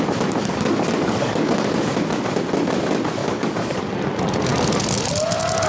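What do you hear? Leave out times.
Aerial fireworks crackling: a dense, rapid stream of sharp pops from crackling-star shells.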